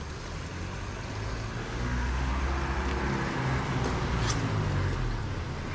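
A motor vehicle's engine passing close by, growing louder about two seconds in, then dropping in pitch as it goes past. Under it is a steady rumble of wind and riding noise on a bicycle-mounted action camera.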